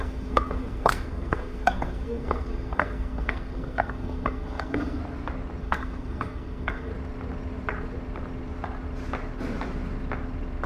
Kamigyo Ward, Kyoto - wooden clogs